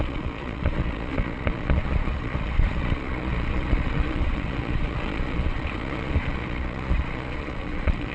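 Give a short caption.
Riding a mountain bike on a gravel track: wind buffeting the microphone over a low rumble of tyres on gravel, with frequent small knocks and rattles from the bike.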